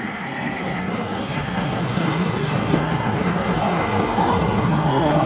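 A motor vehicle's engine running, its low hum swelling in loudness and dropping off near the end.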